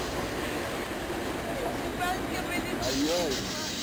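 VIA Rail passenger cars rolling steadily across an overpass, wheels running on the rails, with a voice heard near the end.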